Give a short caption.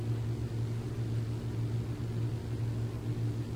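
Steady low machine hum, with a few fainter steady tones above it.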